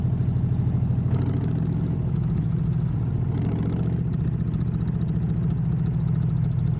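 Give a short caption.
Harley-Davidson Fat Bob 114's Milwaukee-Eight V-twin running through a Vance & Hines full-system exhaust.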